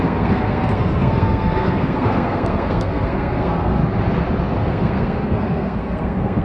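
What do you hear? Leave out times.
Gulfstream IV business jet's Rolls-Royce Tay turbofans on landing approach.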